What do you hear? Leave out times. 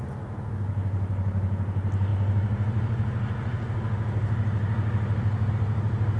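An EMD GP40-2W diesel locomotive's 16-cylinder two-stroke engine runs as it leads a freight train toward the listener.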